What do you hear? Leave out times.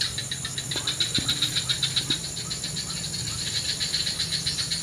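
Swamp insects calling.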